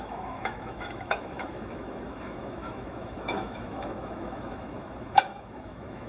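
Shells and metal utensils clinking and tapping while shellfish are handled on the grill: about six sharp clicks, the loudest about five and a half seconds in with a short ring.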